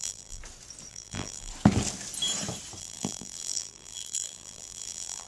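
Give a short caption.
Clear plastic sheeting and a string of Christmas lights crinkling and rustling under a playing kitten's paws, in irregular bursts with light clicks.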